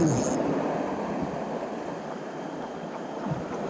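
Steady rushing noise of sea waves washing against a rocky shore, dipping a little in the middle and rising again.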